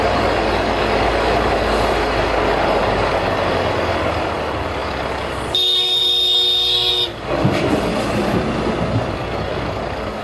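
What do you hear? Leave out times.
Diesel engines of a Liebherr 944 crawler excavator and a Volvo 380 tipper truck running under work as the excavator loads soil into the truck.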